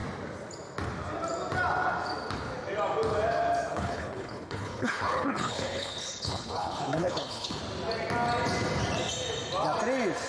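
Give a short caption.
A basketball bouncing on a hardwood court, in short repeated thuds, with players' voices echoing in a large sports hall.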